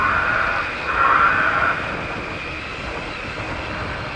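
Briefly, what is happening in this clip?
Electric motor and geared drivetrain of an RC rock crawler whining steadily as it drives.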